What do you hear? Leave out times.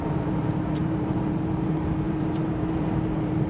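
1998 Ford Mustang Cobra's 4.6-litre DOHC V8, heard from inside the cabin with tyre and road noise.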